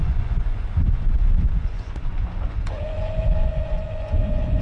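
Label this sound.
tongue jack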